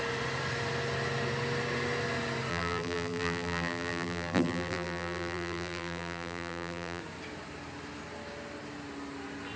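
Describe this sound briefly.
Volvo heavy truck's diesel engine working under load, its pitch rising and falling as it hauls a long flatbed semi-trailer around a tight hairpin bend.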